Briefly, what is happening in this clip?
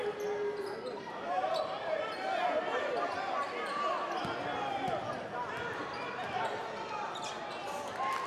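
Basketball being dribbled on a hardwood gym floor, with sneakers squeaking in short gliding chirps and a crowd's voices and shouts echoing in the gym.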